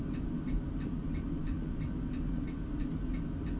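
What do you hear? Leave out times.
Siemens Combino tram running along street track, a steady low rumble with scattered clicks and rattles.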